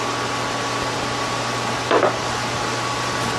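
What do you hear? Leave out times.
Steady whirring and hum from a portable countertop electric burner running under a pan of celery and onion cooking in butter.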